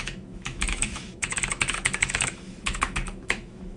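Computer keyboard typing: runs of quick key clicks broken by short pauses.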